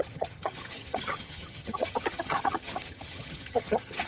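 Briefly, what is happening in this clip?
A flock of backyard chickens clucking in many short, quick notes as they crowd round and peck at watermelon rind.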